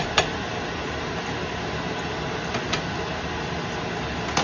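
Stainless steel pot lid clinking against the pot a few times, sharp metal ticks near the start, around three seconds in and again near the end, over a steady background hiss.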